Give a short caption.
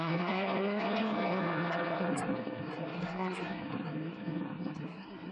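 Competition car's engine revving up and down over and over, rising in pitch under acceleration and dropping off under braking, as it is driven hard through a tight timed course.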